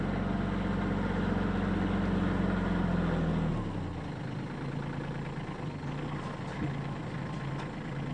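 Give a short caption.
Compact tractor engine running as the tractor drives up, growing louder.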